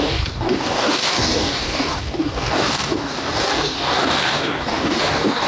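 Legs wading through knee-deep floodwater, the water sloshing and splashing in a rhythmic surge with each stride.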